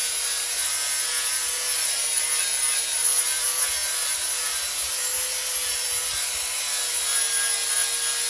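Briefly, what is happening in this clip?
Electric angle grinder with a sanding disc running at a steady, constant-pitch whine as it sands surface rust and peeled paint off a cast-iron engine water hopper.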